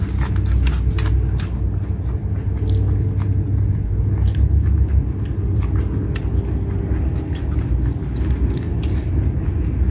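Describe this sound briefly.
Eating sounds: scattered light clicks and taps of a fork on plates and chewing.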